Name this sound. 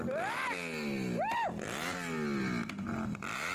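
motorcycle engine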